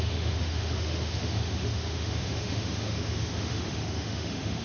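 Steady rush of running water from an enclosure waterfall, with a deep, even rumble beneath it.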